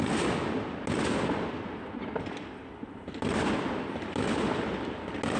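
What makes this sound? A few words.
fireworks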